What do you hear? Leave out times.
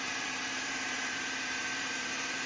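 Large circular saw blade of a Julun SQC/PC-1200 bridge block cutting machine cutting through a stone block under a water spray.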